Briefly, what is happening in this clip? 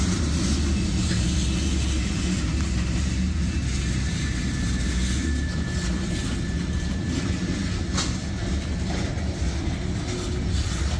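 Freight train of tank cars rolling past close by.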